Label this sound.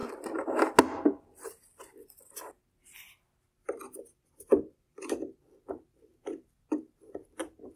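cordless drill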